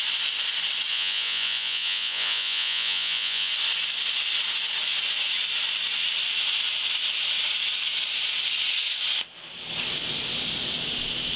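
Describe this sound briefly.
Plasma cutter set to 40 amps cutting a steel plate.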